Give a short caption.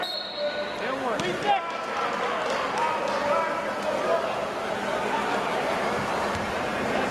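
A basketball bouncing on the court during wheelchair basketball play, against a continuous background of players' and spectators' voices.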